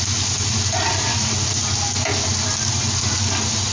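Oil sizzling steadily around crumb-coated bread pieces shallow-frying in a pan, with two light taps of a knife against the pan as the pieces are turned, about a second in and again a second or so later.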